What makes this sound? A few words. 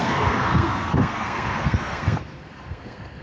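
outdoor ambience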